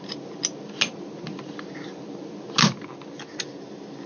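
Metal 1911 pistol frame and slide clicking against each other as the frame is slid onto the slide's rails. A few light clicks, with one sharper clack a little under three seconds in.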